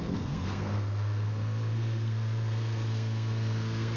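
Yamaha WaveRunner engine revving up about half a second in, then running steadily at cruising speed, with water and wind rushing past.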